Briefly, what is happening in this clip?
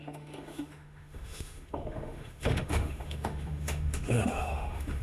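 A door clicking and thudding as it is opened and shut, with several sharp knocks.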